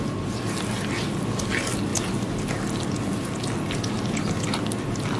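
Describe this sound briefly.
Silicone spatula stirring sour cream, eggs, sugar and flour in a glass bowl: faint wet stirring and scraping, with many small irregular clicks.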